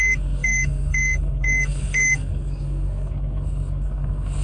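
A 2013 Mercedes-Benz C350's warning chime beeps repeatedly, about two beeps a second, and stops about two and a half seconds in. Under it runs the steady low hum of the idling engine.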